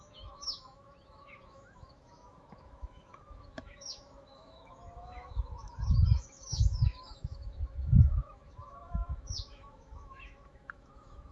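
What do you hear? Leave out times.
Small wild birds chirping and calling over and over.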